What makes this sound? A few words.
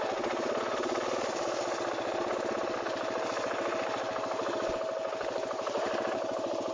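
motorcycle engine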